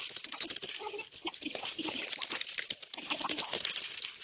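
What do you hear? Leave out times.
Hands working on solar panels: cardboard rustling and scattered clicks and knocks of small metal hardware as connector braces are fastened to the panel frames with screws and wing nuts.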